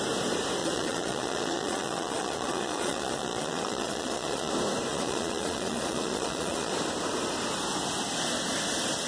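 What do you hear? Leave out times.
Heavy rain pouring down in a sudden storm.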